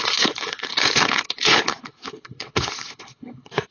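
Trading cards being handled in clear plastic sleeves: irregular crinkling and rustling of plastic with small clicks, loudest around a second in.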